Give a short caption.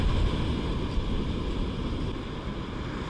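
Cheoah River whitewater rapids rushing and splashing around a kayak, close on the microphone.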